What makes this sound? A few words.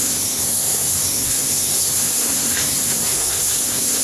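instrument brushing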